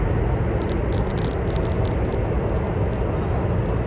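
Steady interior running noise of a CR400BF Fuxing high-speed electric multiple unit travelling at speed: a deep rumble with a rushing hiss over it, plus a few faint light ticks from the cabin.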